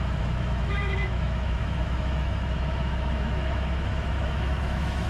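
Steady low engine and road rumble heard from inside a moving vehicle, with a brief high beep about a second in.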